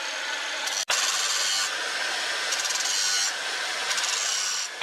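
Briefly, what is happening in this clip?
Angle grinder's abrasive disc grinding the edge of a leaf-spring steel machete blank, a steady rasping grind.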